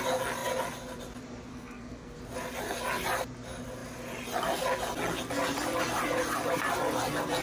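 A dog whimpering and panting softly, over a steady low hum.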